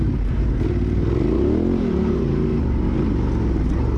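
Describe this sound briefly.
Honda Transalp XL750's parallel-twin engine, breathing through a Mivv Dakar exhaust with an Arrow decat pipe, revving up and down under changing throttle as the bike is ridden off-road.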